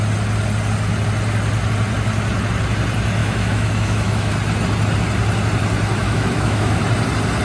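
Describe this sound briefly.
John Deere 9760 STS combine harvesting corn: its diesel engine and threshing machinery running steadily with a deep, constant hum under a wash of mechanical noise.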